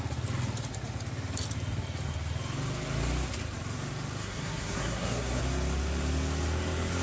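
Sport motorcycle's engine running as it is ridden slowly, its note rising over the last few seconds.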